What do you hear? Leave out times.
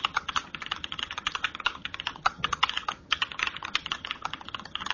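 Fast, continuous typing on a custom Arisu-layout (Elis) mechanical keyboard: Durock POM switches lubed with Krytox 205g0, mounted in an FR4 plate inside a stacked acrylic case, with PBT keycaps.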